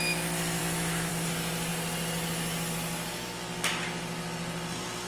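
CO2 laser cutter running: a steady machine hum made of several held tones over a hiss, with a single sharp click about four seconds in.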